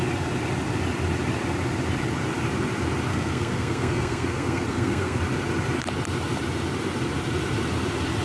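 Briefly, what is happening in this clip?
A 2023 Toyota Tacoma's 3.5 L V6 idling steadily.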